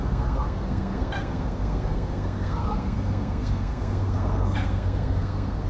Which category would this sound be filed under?
Soundscapes > Urban